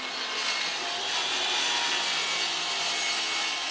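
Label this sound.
power saw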